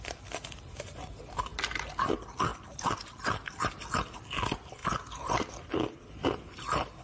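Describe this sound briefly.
Hard frozen ice being bitten and chewed close to a lapel microphone.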